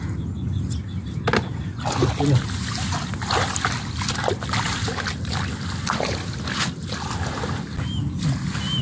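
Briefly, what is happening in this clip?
Hands sloshing and splashing in shallow, muddy rice-field water and rustling wet rice straw, with irregular small splashes and clicks.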